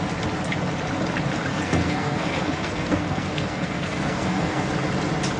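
Watery minced-meat and potato curry boiling in a steel pot, with small bubbles popping over a steady low rumble.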